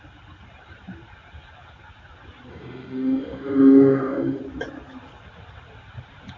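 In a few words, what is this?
vehicle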